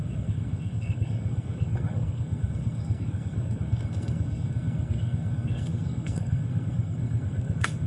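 Outdoor ambience: a steady low rumble like wind on the microphone, a continuous high thin tone, and scattered faint short chirps. A single sharp click sounds near the end.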